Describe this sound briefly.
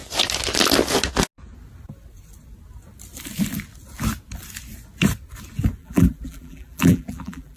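White slime being stretched, poked and pressed by hand, giving rapid sticky clicks, pops and crackles.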